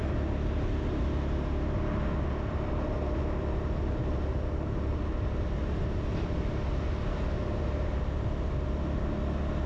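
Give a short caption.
Engine of the filming vehicle running steadily at cruising speed, with wind and road noise on the microphone.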